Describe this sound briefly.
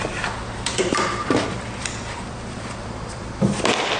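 Scattered knocks and rattles of the plastic fuel-pump cover, lines and wiring harness being handled on an aluminium fuel tank.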